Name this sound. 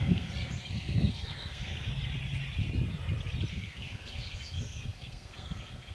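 songbird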